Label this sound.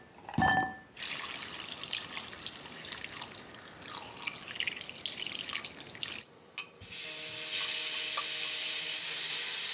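water tap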